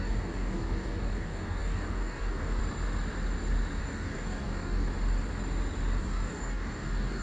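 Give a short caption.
Six-coach pair of Class 159 diesel multiple units running in along the platform, steady underfloor diesel engine noise mixed with wheels running on the rails. A thin high steady tone runs throughout.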